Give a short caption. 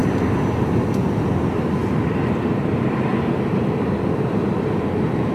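Inside an HGV lorry cab: the truck's diesel engine and road noise running steadily.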